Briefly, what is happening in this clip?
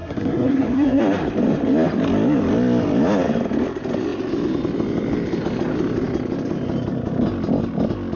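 Yamaha WR250F dirt bike's single-cylinder four-stroke engine being ridden along a trail.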